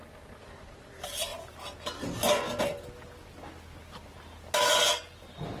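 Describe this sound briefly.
Metal kitchenware being handled: utensils and pots knocking and scraping together.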